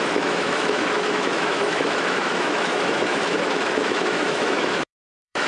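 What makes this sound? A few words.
machinery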